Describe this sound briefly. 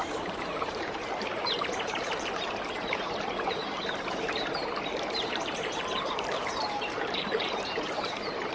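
Small cascading waterfall spilling over rock ledges into a pool: a steady rush and splash of running water.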